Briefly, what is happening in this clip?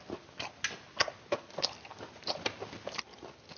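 Close-up crunching and chewing of crisp deep-fried snacks, pakoras and chops, bitten and chewed with the mouth near the microphone.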